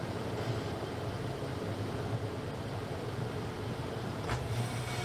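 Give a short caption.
Table saw with a single 3/16-inch dado blade running steadily while cutting dados in birch plywood.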